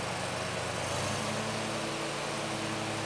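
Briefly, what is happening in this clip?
Bad Boy Maverick zero-turn mower's engine running steadily just after starting.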